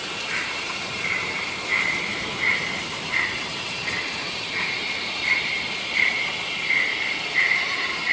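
Bachmann Baldwin 009 model steam locomotive's sound-decoder speaker chuffing at a slow, even beat of about one and a half chuffs a second, getting louder as the train approaches, over a steady hiss.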